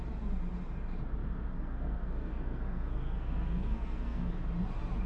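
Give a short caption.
Electric forklift at work: a steady low machine rumble.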